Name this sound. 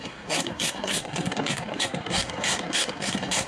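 ratchet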